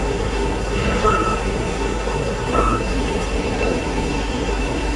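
Daewoo Pro-Turn 60/2500 CNC lathe spindle running steadily in its high gear range: a quiet, even hum with a constant whine. There are a few short, high beeps about one and three seconds in.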